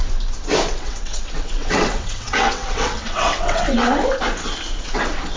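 A dog whining in short, wavering whimpers that dip and rise in pitch, with a few sharp knocks in the first few seconds.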